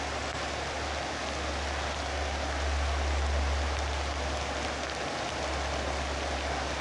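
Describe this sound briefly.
Steady rushing outdoor noise of the tide washing in over the mud flats, with a low rumble underneath.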